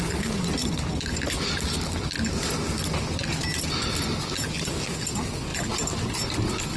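Irregular light clicks and jingling from the person filming as they walk along a concrete pier, with faint voices in the background.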